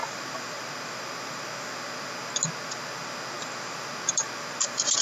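Mostly quiet, with a few faint clicks, then a quick run of sharp crinkling clicks near the end as a foil O-Pee-Chee Platinum hockey card pack is handled.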